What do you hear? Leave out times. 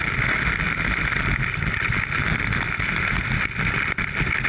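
Skis running over snow, picked up through a camera mounted on the ski: a steady, loud rumble with a hiss over it that does not let up.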